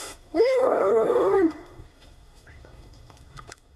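A single drawn-out vocal cry or groan, about a second long, rising quickly, holding one pitch and then dropping off, just after a brief hiss; a few faint clicks follow.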